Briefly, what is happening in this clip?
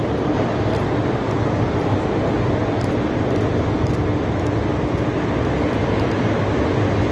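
Steady city traffic rumble with a low hum running under it.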